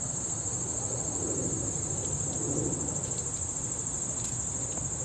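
Insect chorus in late-summer daytime, a steady high-pitched trill that runs on unbroken.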